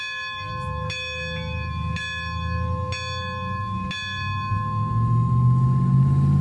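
Church bell struck about once a second, five more strokes over each other's ringing, then left to ring out. A low engine drone from a passing road vehicle grows louder and is the loudest sound near the end.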